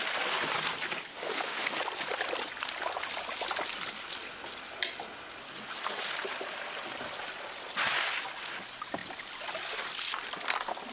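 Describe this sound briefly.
Water splashing and pouring, with many sharp clinks and knocks of ice and tubs.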